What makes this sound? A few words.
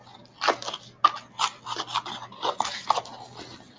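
paper handling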